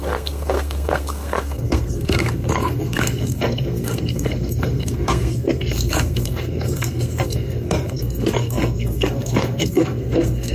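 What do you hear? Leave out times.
Close-miked biting and chewing of wet chalk coated in clay paste: many crisp crunches and small crackles over a steady low hum.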